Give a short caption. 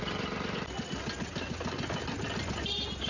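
Small stationary engine running steadily, belt-driving a sugarcane juice roller crusher.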